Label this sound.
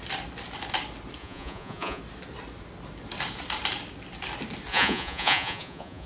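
candy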